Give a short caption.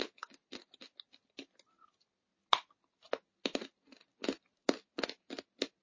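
Dry chunks of clay bitten and chewed, crunching crisply in clusters of rapid crunches with short pauses between mouthfuls.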